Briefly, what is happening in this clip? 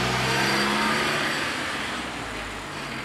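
Road traffic moving off over a level crossing: a car engine close by, starting suddenly and rising and falling in pitch as it accelerates past.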